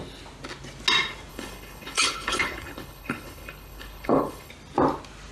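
Ceramic plates and cutlery clinking and knocking on a table as a plate is picked up and moved: about seven separate sharp clinks, the last two duller knocks.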